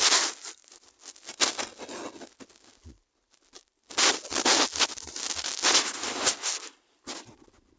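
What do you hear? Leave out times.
Rustling, crackling handling noise with sharp clicks in irregular bursts, the phone's microphone being rubbed and tapped while the screen is worked, with quiet gaps between the bursts.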